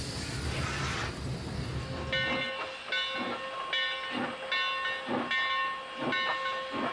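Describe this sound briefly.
Steam locomotive at work.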